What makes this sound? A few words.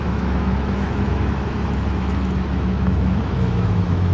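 traffic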